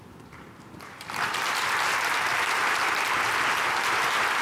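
Audience applauding: a short hush, then clapping breaks out about a second in and quickly builds to steady, sustained applause.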